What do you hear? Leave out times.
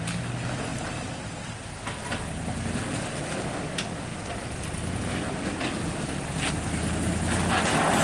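Land Rover Discovery's engine working at low speed as it crawls over rocks, with a few sharp knocks along the way.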